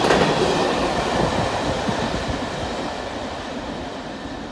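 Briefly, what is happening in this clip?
Freight cars of a passing freight train rolling by on jointed track, wheels clicking over the rail joints with a faint high wheel squeal.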